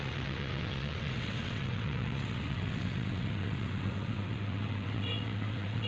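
Fire pumper's engine and pump running steadily, with the hiss of water spraying from a hose nozzle onto concrete. A few short high chirps come near the end.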